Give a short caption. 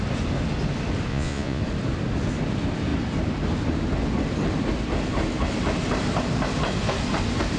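CSX intermodal freight train rolling past, its container and trailer cars' wheels clicking steadily over the rail joints.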